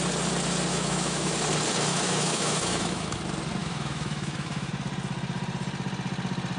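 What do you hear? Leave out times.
Woodland Mills HM126 portable bandsaw mill running, its engine under load while the band blade cuts through an ash log, with a steady hiss of the cut over the engine.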